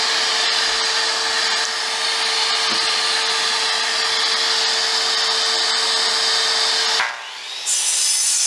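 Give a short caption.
Power saws cutting wood: a DeWalt 20V cordless jigsaw cutting plywood.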